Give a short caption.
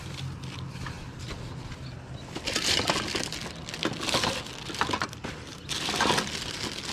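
Items being rummaged through and handled.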